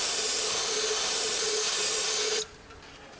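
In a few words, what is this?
rag wiping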